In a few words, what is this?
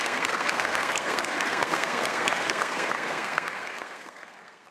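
applause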